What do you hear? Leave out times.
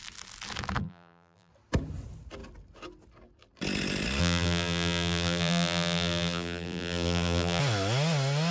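A few scattered knocks and rustles.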